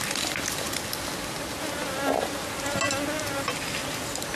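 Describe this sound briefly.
A few light clicks and taps of a large knife blade against a rock.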